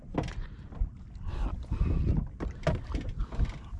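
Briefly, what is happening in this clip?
Irregular knocks and clatter of gear being handled on a fishing kayak, over a steady deep rumble.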